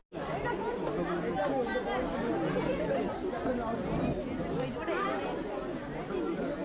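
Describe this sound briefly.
Several people talking at once: unrecognised chatter of voices that runs throughout.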